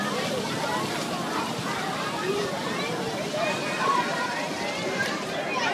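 Many children's voices overlapping in the background with splashing water, a steady busy mix with no single voice or sound standing out.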